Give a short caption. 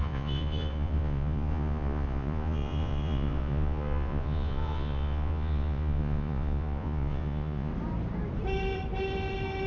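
Street traffic heard from a moving vehicle: a steady engine and road rumble.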